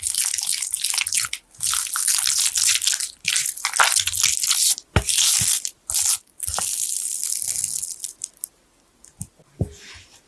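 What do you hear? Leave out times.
Silicone spatula mashing and stirring beaten egg into stiff cream-puff dough in a glass bowl.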